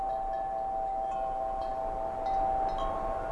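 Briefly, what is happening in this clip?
Wind chimes ringing, long tones at several pitches starting at irregular moments and overlapping.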